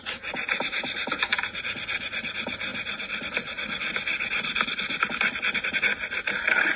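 An orange being scraped rapidly back and forth against a flat metal surface, a quick rhythmic rasping, heard through a tablet's speaker. The rasping cuts off abruptly near the end.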